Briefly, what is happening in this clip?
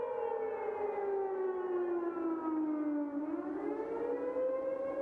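Mechanical outdoor warning siren, the Federal Enterprises Thunderbolt 1000, wailing on the attack signal.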